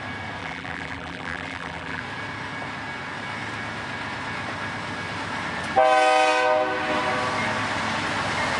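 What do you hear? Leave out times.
BNSF diesel locomotive sounding its Nathan K3 air horn.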